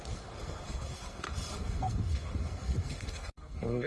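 Walking along a gravel path outdoors with dogs: a low rumble of wind on the phone microphone, with a few light footstep crunches and clicks.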